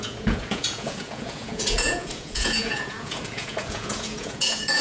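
Metal utensils clinking and knocking against a cooking pot, a string of scattered sharp clinks, some with a short metallic ring, the loudest near the end.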